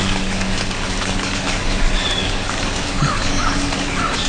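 Birds calling faintly in the distance, short thin chirps and a few small arched notes, over a low, steady rumble.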